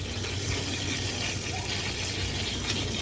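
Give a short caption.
Low-pressure running tap water rinsing a pleated cone racing air filter, a steady rush of water.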